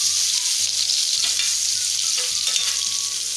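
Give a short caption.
Chopped green chillies sizzling in hot oil with mustard seeds and cumin in a frying pan, stirred with a spatula.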